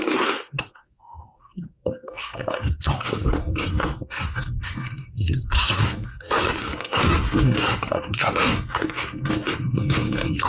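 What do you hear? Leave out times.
Close-miked crunching and chewing of a chocolate-coated wafer: irregular crisp crunches.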